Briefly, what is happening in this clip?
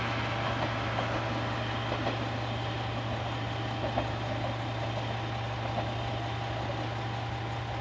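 Chizu Express HOT3500-series diesel railcar pulling away.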